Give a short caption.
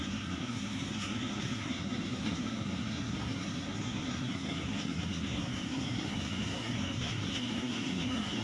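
Bharat combine harvester running steadily while it cuts rice paddy: diesel engine plus threshing machinery.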